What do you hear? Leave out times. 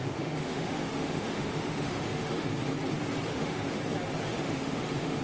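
QX-608 brush-roller potato peeling and washing machine running steadily: its six brush rollers turn and scrub a load of potatoes that tumble against the bristles under the water spray. It is a loud, continuous whirring wash.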